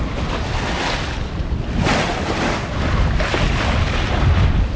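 Wind buffeting the microphone over the rush of water along a sailboat's hull as it sails, with swells of hiss from the bow wave, the loudest about two seconds in.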